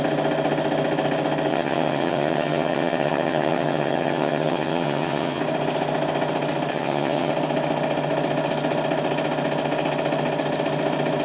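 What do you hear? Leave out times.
Super 8 film projector running: a steady mechanical whirr and fast, even clatter with a constant hum.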